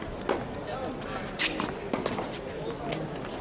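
Tennis rally on a hard court: sharp pops of the ball struck by racquets and bouncing, about four in all, over faint crowd voices.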